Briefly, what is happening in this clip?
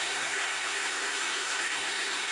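Cordless drill with a small bit boring out the old wedge in an axe head's eye.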